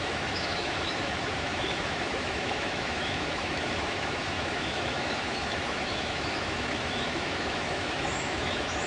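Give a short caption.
Steady rush of lake water along an icy, stony shore.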